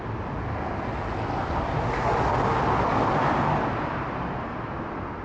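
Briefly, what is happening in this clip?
A car passing by unseen on the street.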